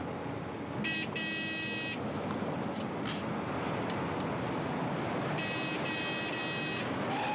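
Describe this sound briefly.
A car's engine running as it approaches, slowly growing louder.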